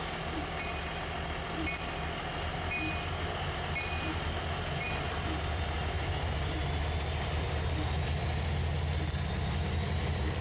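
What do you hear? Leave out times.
CSX diesel freight locomotive sounding its horn in three blasts.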